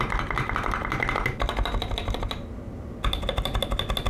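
Custom 60% mechanical keyboard (Tealios v2 linear switches, clipped and lubed stabilizers) with its spacebar and other stabilized keys pressed in quick succession: a fast run of crisp clacks, a brief pause about two and a half seconds in, then another run of keypresses with a slightly brighter tone.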